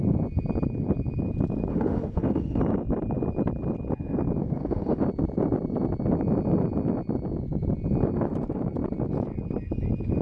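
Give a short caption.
Small waves lapping and slapping against an aluminum jon boat's hull in quick irregular knocks, over a steady rumble of wind on the microphone.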